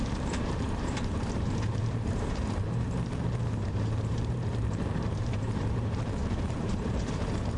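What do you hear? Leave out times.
Truck engine running and tyre and road noise heard from inside the cab while driving along a muddy, rutted dirt road.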